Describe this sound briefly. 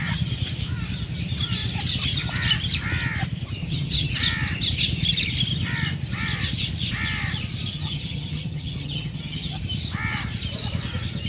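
Outdoor birdsong.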